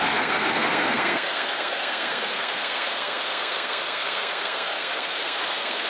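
Fast river current rushing over rocks and through a bamboo fish weir, a steady noise. About one and a half seconds in it suddenly turns quieter and thinner, its low rumble gone.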